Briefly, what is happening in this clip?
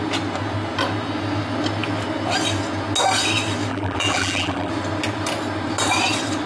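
Metal spatula scraping and clinking against a metal kadai, with scattered knocks of pots and lids being handled, over a steady low hum.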